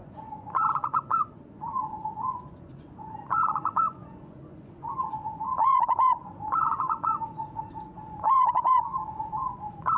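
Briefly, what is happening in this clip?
Zebra doves (perkutut) cooing.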